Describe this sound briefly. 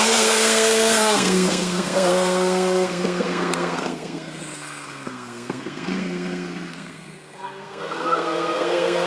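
Racing car engine accelerating hard up a mountain hill-climb road, its pitch climbing through each gear and dropping sharply at every upshift.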